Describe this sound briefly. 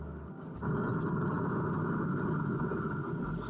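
An engine running steadily.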